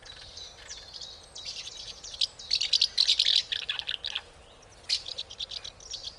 Im Dornbuschwald, Insel Hiddensee, Deutschland - Swallows nest
Swallow's nest, the adult birds feed the nestlings and other swallows fly curiously around the nest
Vorpommern-Rügen, Mecklenburg-Vorpommern, Deutschland, 22 May 2019